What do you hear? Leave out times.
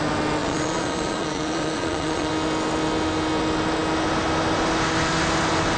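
Electric motor and propeller of a Phantom FX61 flying wing whining steadily in flight.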